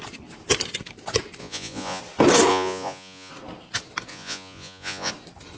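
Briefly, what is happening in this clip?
Farrier's hand tools working a horse's shod hoof.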